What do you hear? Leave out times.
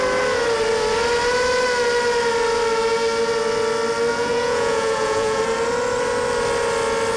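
Brushless motors and propellers of a 230-size FPV racing quadcopter whining as it flies, heard from the onboard camera.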